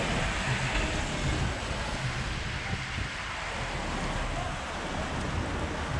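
Wind buffeting the microphone in a low, uneven rumble, over the steady hiss of traffic passing on a wet road.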